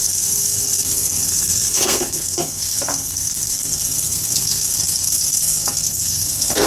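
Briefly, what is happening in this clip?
Egg and red pepper ring frying in a pan, the fat sizzling steadily, with a few sharp clicks.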